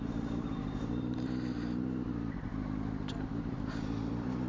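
Benelli motorcycle engine running steadily as the bike pulls away and rides at low speed.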